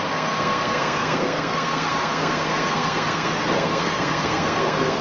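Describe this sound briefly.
Hardwood sawmill headrig running: the log bandsaw and its log carriage working a hardwood log, a steady loud machinery noise with a constant high whine and a low hum.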